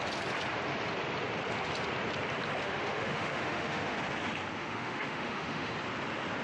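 Shallow rocky river rushing steadily, with water sloshing as rice is swirled by hand in an aluminium pot and the cloudy rinse water poured back into the stream.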